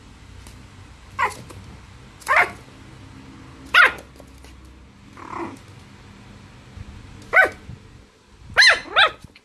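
Dog barking in short, high yips while playing: about six sharp barks, each dropping in pitch, with a softer one in the middle and the last two in quick succession.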